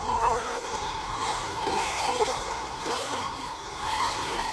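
Several nitro-powered RC buggies and truggies racing, their small glow engines whining and revving up and down over one another as they accelerate and brake around the track.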